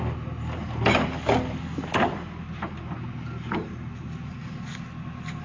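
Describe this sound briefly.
JCB backhoe loader's diesel engine running steadily while the backhoe digs.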